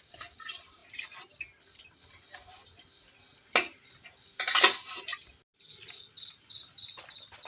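Rice grains scraping and clicking against a perforated aluminium strainer plate as washed rice is tipped and shaken over a pot of rice water, with a louder rushing sound about four to five seconds in. After an abrupt break near the end, crickets chirp in a steady pulse, about three chirps a second.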